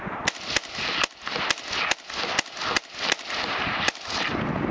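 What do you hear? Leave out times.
AK-47 rifle (7.62×39 mm) firing a long string of shots.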